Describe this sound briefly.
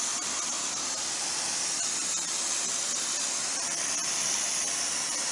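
Kärcher high-pressure washer running, its water jet hissing steadily against a concrete wall with a low hum underneath.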